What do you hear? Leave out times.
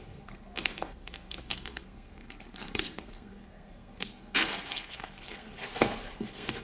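Paper stuffing crinkling and rustling as it is handled and pulled out of a handbag, with several sharp clicks scattered through.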